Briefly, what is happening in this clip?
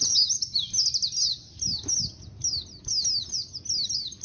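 A flock of white-eyes (pleci) chirping together: many rapid, overlapping, high-pitched twittering calls, pausing briefly a few times.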